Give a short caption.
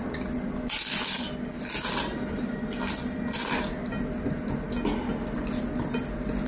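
A hand mixing chicken biryani with curry gravy on a plate, making wet squishing sounds as the fingers scrape the plate.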